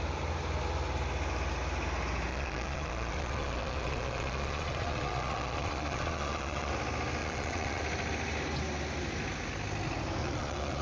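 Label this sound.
tractor engine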